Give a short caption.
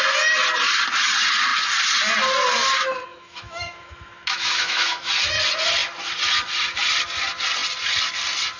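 Hands rubbing and scraping damp earth over the rim and lid of a clay pot: a run of gritty scrapes with short pauses.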